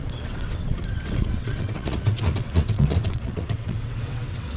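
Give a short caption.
Bass boat riding on its trailer while towed at low speed: a steady low rumble with irregular rattling and clattering from the boat and trailer, louder in places.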